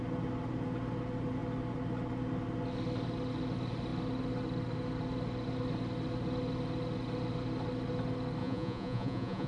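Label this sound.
lathe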